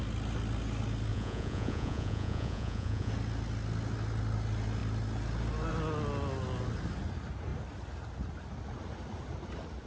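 Long-tail boat engine running steadily under way, with wind on the microphone and water rushing past the hull. About five and a half seconds in, the engine note falls and the low hum drops away as the boat slows.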